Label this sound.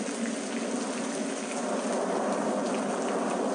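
rain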